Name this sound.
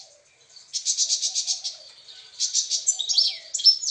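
goldfinch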